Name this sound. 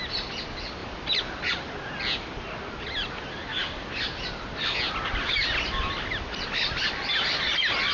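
bird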